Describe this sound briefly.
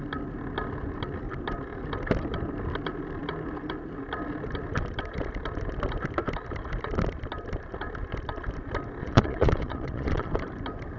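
Riding noise picked up by a bicycle-mounted action camera.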